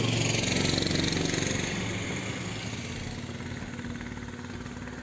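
A small engine running steadily, loudest in the first couple of seconds and then fading somewhat.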